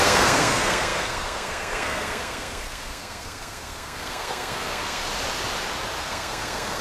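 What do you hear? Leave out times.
Sea surf breaking on a sandy beach.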